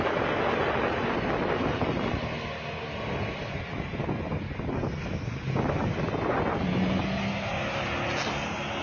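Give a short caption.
Off-road jeep's engine revving hard while it drives through deep mud and water.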